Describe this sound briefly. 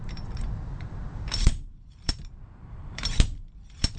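Slide hammer on a two-jaw puller striking its stop in about five sharp metallic clanks at uneven intervals, with light clinks between, driving the outer dust seal off a wheel-hub knuckle.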